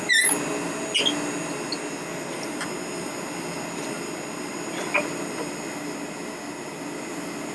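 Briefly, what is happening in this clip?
Steady hum of a running cryostat, with a few short high squeaks.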